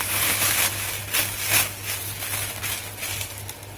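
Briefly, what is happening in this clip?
Plastic bubble wrap crinkling and rustling as it is folded and wrapped around an object by hand.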